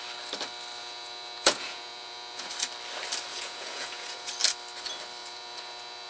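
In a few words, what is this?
wire cutters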